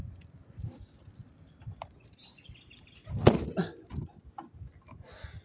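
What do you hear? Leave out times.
Bicycle rattling and clicking while ridden over rough ground.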